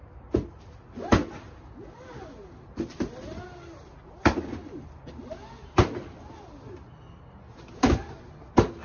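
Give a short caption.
Wooden stick striking a paper piñata.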